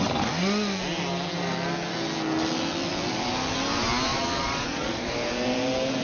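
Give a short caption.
A pack of small 50cc two-stroke Czechoslovak motorcycles and mopeds revving and racing past, several buzzing engines overlapping and rising and falling in pitch.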